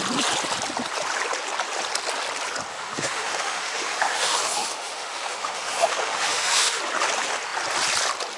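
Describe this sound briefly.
Rubber boots wading through a shallow, rocky stream: water splashing and swishing around the boots in irregular surges over the steady rush of the current.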